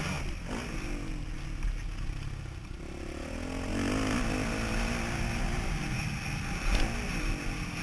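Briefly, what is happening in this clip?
Motocross dirt bike engine revving up and falling back again and again as the rider works the throttle and gears around the track, heard from the bike itself.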